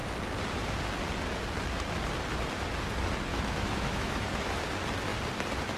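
Steady rain falling on leaves and plants, an even hiss with no single drops standing out.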